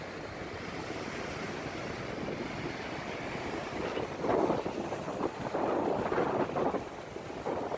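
Surf breaking and washing up a sandy beach, with wind buffeting the microphone. A louder rushing surge swells up about halfway through and lasts a couple of seconds.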